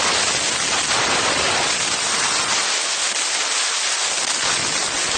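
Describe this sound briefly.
Freefall wind rushing over a helmet-mounted camera's microphone: a steady, loud rush of noise with no let-up.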